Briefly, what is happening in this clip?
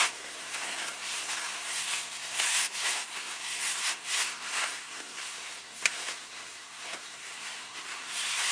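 A zipper being pulled in short rasps on a nylon bag, with nylon fabric rustling as the bag is handled and stuffed into a compression sack.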